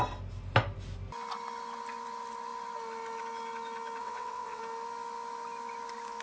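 Two sharp knocks as a plate is set down on a kitchen countertop. Then a steady hum at two pitches, wavering slightly, runs on.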